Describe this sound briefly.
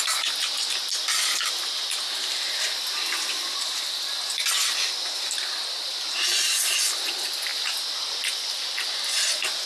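Eating sounds of rice with greens in broth: a scatter of small wet clicks and squelches from chewing and handling the food, with two longer rustling stretches.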